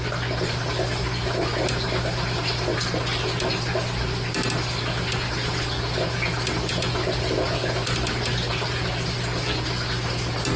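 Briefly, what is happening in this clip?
Steady running water with a low hum under it, and scattered small splashes and clicks as baby water snakes move about in a shallow water tub.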